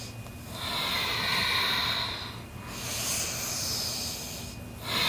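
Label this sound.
breathing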